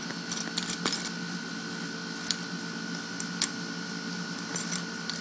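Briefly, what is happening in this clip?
A ring of car keys jingling as a kitten bats at it on carpet: scattered faint metallic clicks.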